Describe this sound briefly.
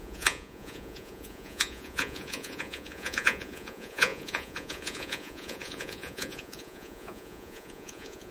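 Hands handling a paper towel and thermistor leads over a printer's fuser roller: irregular small clicks, taps and rustles, with a few louder clicks, over a faint steady hum.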